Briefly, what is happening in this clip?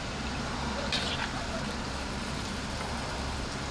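Metal ladle scraping and knocking against a wok as sweet-and-sour chicken in sauce is slid out onto a plate: a few scattered knocks.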